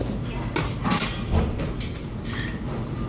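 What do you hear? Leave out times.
Eating sounds: metal chopsticks and a spoon clicking sharply against a plastic takeout food tray several times while noodles are picked up, with chewing between.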